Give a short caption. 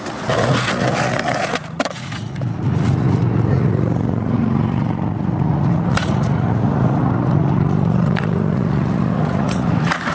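Skateboards rolling on rough concrete, broken by repeated sharp clacks and knocks of boards popping, hitting the ledge and landing.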